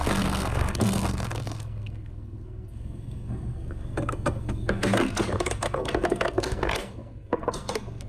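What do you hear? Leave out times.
Car tyre rolling over and crushing plastic toys: several bouts of loud cracking, snapping and crunching plastic, over a steady low hum.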